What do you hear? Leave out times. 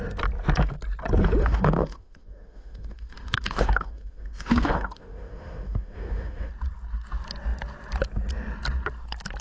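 Muffled water sound from a camera held underwater while snorkeling: water sloshing and gurgling against the camera, with a constant low rumble and many scattered clicks and splashes.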